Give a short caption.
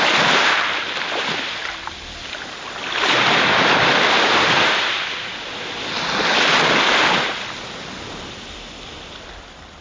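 Sea waves washing onto a sandy beach: a rushing surf that swells and fades in about six surges.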